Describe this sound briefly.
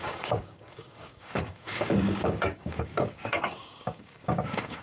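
Irregular metallic clinks, knocks and scrapes as a front drive shaft is wiggled by hand and worked loose from the wheel hub.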